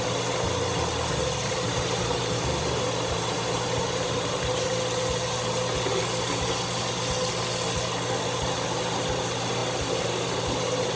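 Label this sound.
tap water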